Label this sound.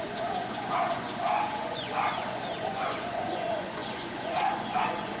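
birds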